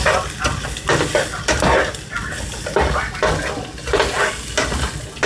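Sliced bell peppers, onions and mushrooms sizzling in a frying pan while a utensil stirs them, clicking and scraping against the pan at irregular moments.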